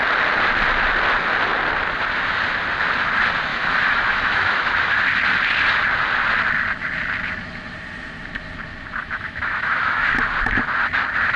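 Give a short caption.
Wind rushing over a Drift HD action camera's microphone as a mountain bike coasts fast down an asphalt road, with tyre hiss underneath.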